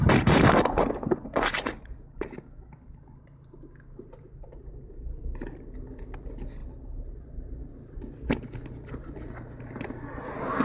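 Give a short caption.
Inside a moving car: a steady low rumble of engine and road noise.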